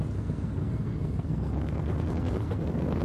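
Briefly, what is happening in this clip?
Motorcycle engine running at low speed.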